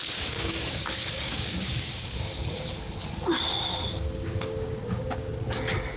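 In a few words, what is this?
water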